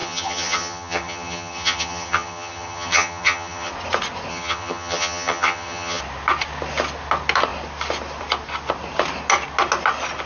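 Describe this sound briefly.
Ratchet wrench clicking as a nut is loosened on a riding mower's engine.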